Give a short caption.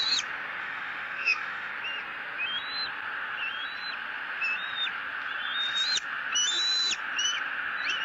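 Bald eagle eaglet's high begging calls at feeding time.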